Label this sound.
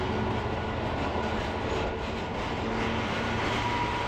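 freight train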